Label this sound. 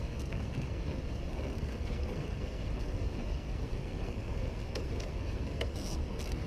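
ratchet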